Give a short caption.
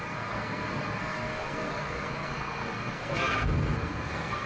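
Tractor engine running steadily while its tipping trailer body is lowered after unloading a load of crimped maize grain.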